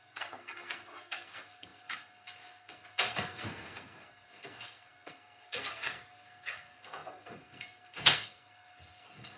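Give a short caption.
Knocks, bumps and clatters of objects being handled, shifted and set down.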